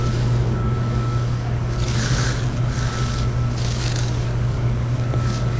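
A steady low hum with a few faint, soft hissing sounds about every second or so.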